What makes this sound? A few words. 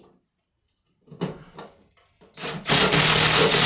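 cordless drill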